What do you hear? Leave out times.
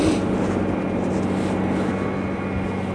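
Steady mechanical hum of a motor or engine running.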